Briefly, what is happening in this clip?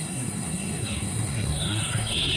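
Small birds chirping: short falling calls scattered throughout.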